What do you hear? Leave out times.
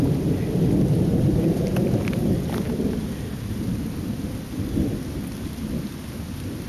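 Thunder rolling.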